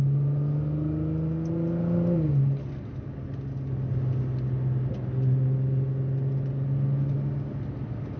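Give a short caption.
GT-R camera car's engine heard from inside the cabin while lapping a race circuit.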